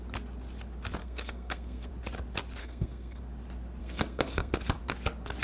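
A deck of oracle cards being shuffled by hand: scattered card snaps at first, then a quick run of snapping cards over about the last two and a half seconds.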